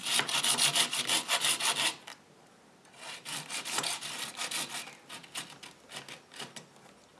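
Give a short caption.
Hacksaw cutting through PVC plastic pipe.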